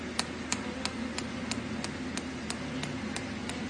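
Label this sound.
medical laser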